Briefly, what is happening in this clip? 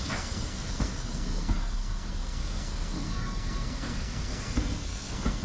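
Steam-hauled passenger train passing.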